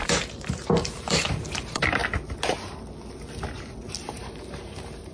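A metal utensil knocking and scraping against a ceramic mixing bowl as a thick mayonnaise filling is stirred: about five light, sharp knocks in the first half.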